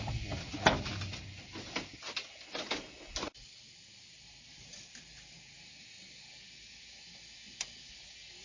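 Irregular knocks and scraping from hand tools working a wooden pole. After about three and a half seconds the sound cuts off to a faint steady hiss, with a single click near the end.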